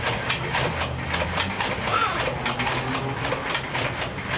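Hand-powered dynamo flashlights being pumped, one by hand and two by the oscillator's lever, giving a rapid, uneven clicking whir of their geared generators over a low hum.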